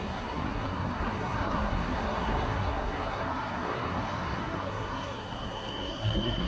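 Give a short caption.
Helsinki tram running with a steady low rumble.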